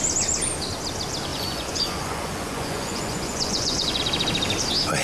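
Outdoor ambience with birds chirping in quick high trills, once at the start and again later on. About five seconds in comes a single brief, loud noise.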